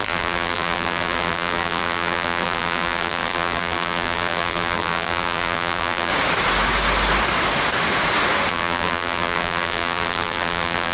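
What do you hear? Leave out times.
Steady rain falling on leaves and on water standing over paving, an even hiss with scattered sharp ticks of nearby drops.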